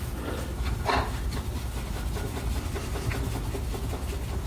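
Hand-work noises on an outboard lower unit's water pump housing: light rubbing and small ticks of metal parts being handled, with one sharp click about a second in, over a steady low hum.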